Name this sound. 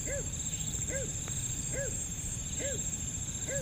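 animal call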